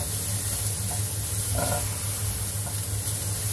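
Diced carrots and onion sizzling in hot oil in a nonstick wok while being stirred with a silicone spatula, with a steady hiss and two short scrapes of the spatula, one at the start and one about one and a half seconds in.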